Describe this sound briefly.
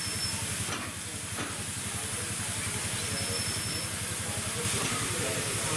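Steady hiss of steam escaping from beneath the cab of a standing miniature steam locomotive.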